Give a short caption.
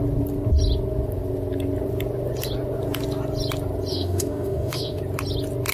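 Pomeranian chewing a raw duck foot held in a hand: irregular crunching and clicking of teeth on bone and cartilage.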